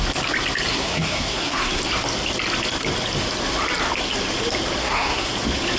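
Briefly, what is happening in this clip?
Hands swishing and rubbing small dried fish in a plastic basin of water, with scattered splashes and drips as handfuls are lifted out: the fish are being rinsed of salt and dirt.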